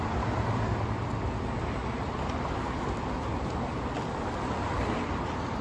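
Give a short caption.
Steady hum of road traffic, an even rumble that holds at one level throughout.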